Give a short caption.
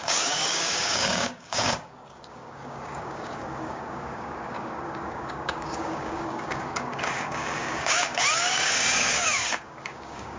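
Cordless drill/driver driving Phillips screws that fasten a burr grinder's gearbox assembly to its chassis.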